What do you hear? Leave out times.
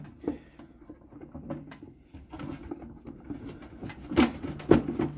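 Plastic casing of a Chinese diesel air heater being slid back onto the unit and handled, giving scattered sharp plastic knocks and clicks.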